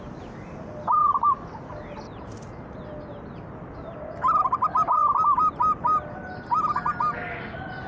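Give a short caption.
Zebra dove (perkutut) cooing.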